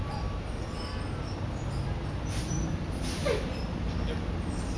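Steady low rumble of city traffic, with two brief hisses about midway.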